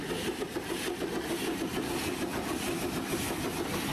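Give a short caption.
Manning Wardle L class 0-6-0 saddle tank steam locomotive working a train of carriages: fast, even exhaust beats growing louder as it approaches and passes, with the carriage wheels clicking over the rail joints.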